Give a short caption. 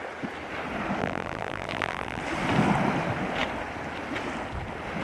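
Small lake waves lapping and washing on a pebble shore, swelling now and then, with wind buffeting the microphone.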